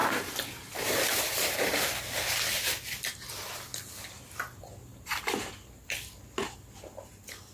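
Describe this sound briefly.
Eating with a knife and fork: chewing and scattered sharp clicks of metal cutlery on a plate of beef and greens.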